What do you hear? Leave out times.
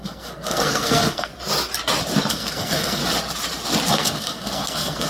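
A leather handbag being handled and pulled open, with the paper stuffed inside rustling and crinkling in irregular bursts.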